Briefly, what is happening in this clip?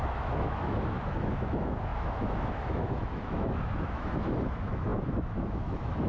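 Steady road traffic noise of cars passing close by, mixed with wind buffeting the microphone.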